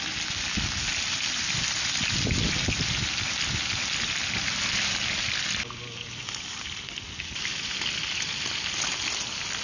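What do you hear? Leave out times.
Chicken pieces coated in crushed Doritos deep-frying in hot oil in an iron kadai: a dense, steady sizzle, with a few knocks of the slotted ladle against the pan.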